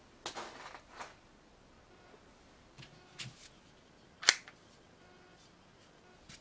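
Light handling rustles of a Toyota flip key, then one sharp click about two-thirds of the way through as its spring-loaded blade snaps open.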